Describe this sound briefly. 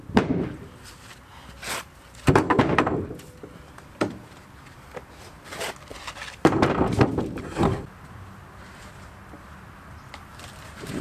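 Logs and pieces of wood knocked together and dropped while clearing a woodpile: a series of separate hollow wooden thuds and clatters.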